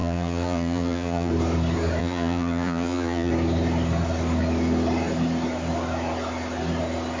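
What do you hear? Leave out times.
Piper PA-28 Warrior's four-cylinder engine and propeller droning steadily in cruise, heard inside the cabin.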